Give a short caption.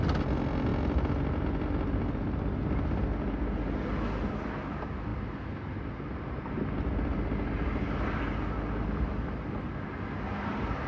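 Car engine and road noise heard from inside a moving car in city traffic: a steady rumble with a few brief louder moments.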